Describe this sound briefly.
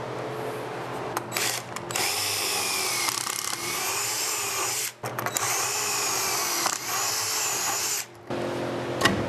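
Cordless power saws cutting through wooden wall studs.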